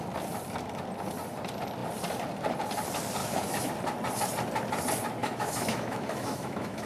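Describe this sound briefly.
Small live-steam locomotive getting under way with its train.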